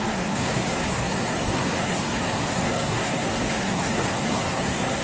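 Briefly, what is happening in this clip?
A creek in flood, brown water rushing over rocks in whitewater rapids: a loud, steady rush of water that does not let up.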